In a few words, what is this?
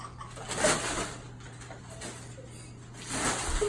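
paper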